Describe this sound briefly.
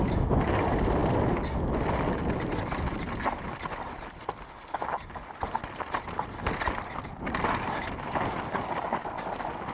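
Mountain bike descending a rough dirt downhill track at speed: tyres rushing and crunching over loose dirt and rocks, with the bike rattling and knocking over the bumps.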